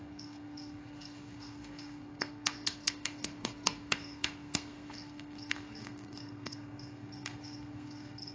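Incubated pheasant egg being cracked open by tapping its shell with a thin metal ruler: a quick run of about a dozen light clicks over two seconds, then a few single taps. Under it are a faint steady hum and a high chirp that repeats a few times a second.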